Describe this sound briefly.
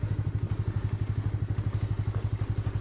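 Bajaj Avenger 180 motorcycle's single-cylinder engine running steadily while riding, heard from the rider's seat, with a fast, even pulse to its beat.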